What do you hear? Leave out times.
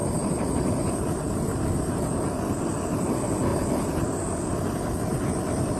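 Handheld kitchen blowtorch running with a steady hiss as its flame caramelises powdered sugar on top of a cake.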